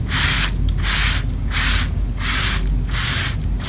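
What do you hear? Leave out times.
Rag rubbing back and forth over wet raw umber oil paint on tracing paper.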